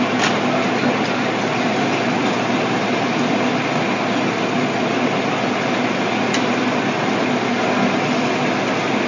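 Steady hum and rushing drone of fire engines running at the scene, with a couple of faint clicks.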